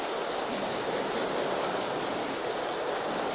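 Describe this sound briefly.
Aster live-steam model Garratt locomotive and its coaches running on the rails: a steady rolling clatter of wheels on track with no clear beat.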